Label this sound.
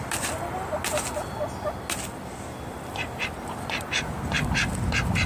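chicken pecking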